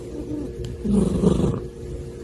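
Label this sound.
cat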